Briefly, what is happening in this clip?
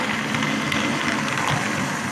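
Model Class 57 diesel locomotive running on the layout's track.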